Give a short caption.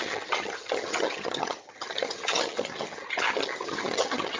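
Piglets eating wet, milk-based mash side by side from a trough: a dense, irregular run of slurps, laps and smacks.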